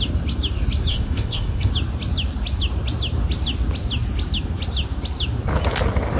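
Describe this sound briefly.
A pot of water boiling hard over a wood fire, heard as an even bubbling hiss in two stretches.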